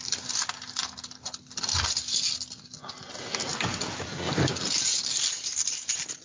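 Scattered clicks and light metallic rattling, with a rush of hiss about four and a half seconds in.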